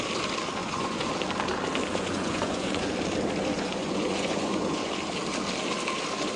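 Bicycle tyres crunching over a loose gravel road while the loaded bike rattles, a steady crackling noise with many small clicks.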